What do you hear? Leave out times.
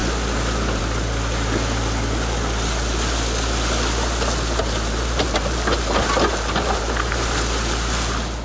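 Excavator's diesel engine running steadily, under a loud rushing of water pouring through the breached beaver dam.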